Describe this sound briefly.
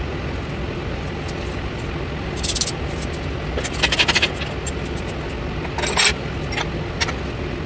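Metal parts and tools being handled in a workshop.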